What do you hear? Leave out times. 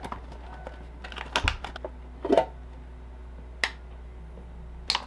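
Hands handling a small plastic battery case and pulling the lithium cell pack out of it: scattered plastic clicks, scrapes and rustles.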